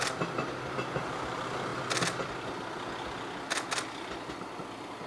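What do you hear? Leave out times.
A steady vehicle engine hum, with four short sharp clicks over it, the last two close together.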